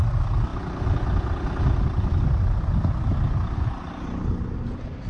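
Volvo semi truck's diesel engine idling while it warms up, heard close at the open engine bay with its belts and pulleys turning. The owner says the idler pulley has begun to squeak slightly. The sound drops in level about four seconds in.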